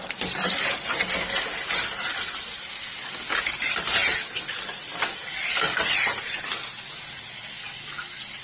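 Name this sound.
skimmer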